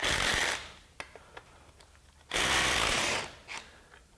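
Cordless 3/8-inch impact wrench with a hex bit hammering in two short bursts about two seconds apart, backing out the bolts that hold the bottle jack in a floor jack's frame.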